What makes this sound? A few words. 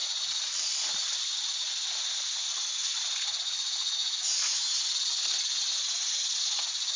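insects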